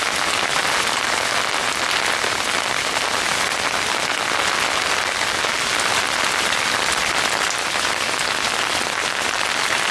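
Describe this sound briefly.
Steady rain from a rainstorm falling on a flooded garden, drops splashing into standing water and on leaves.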